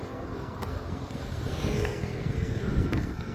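Wind noise on the microphone with road traffic going by, growing a little louder about two seconds in.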